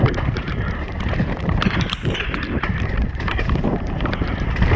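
Mountain bike rattling and clattering at speed over wet rock and roots: a dense, irregular run of knocks and clicks from the tyres, chain and frame, over a low rumble of wind on the helmet camera's microphone.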